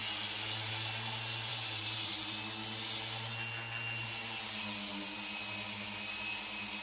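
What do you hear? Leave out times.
Electric random orbital sander running steadily as it sands old antifouling paint off a boat hull.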